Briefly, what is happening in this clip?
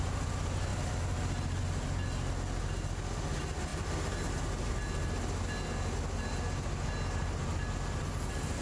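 Tri-Rail diesel-electric locomotive running, a heavy steady rumble, as the commuter train pulls away along the track.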